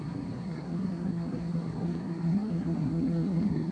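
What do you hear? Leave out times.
A steady low engine drone grows gradually louder, with a faint steady high whine above it.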